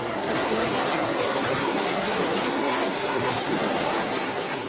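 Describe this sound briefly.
Concrete plant machinery running with a steady rumble and rattle.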